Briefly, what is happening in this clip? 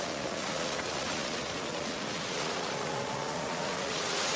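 Brushless motors and propellers of a 5-inch 6S FPV quadcopter (GEPRC Mark4) whining in flight, heard from the drone's onboard camera.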